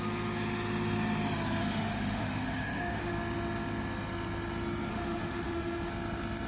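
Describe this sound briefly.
Kubota U-30 mini excavator's diesel engine running steadily under load, with whining tones that come and go and shift in pitch as the hydraulics work the boom, arm and bucket.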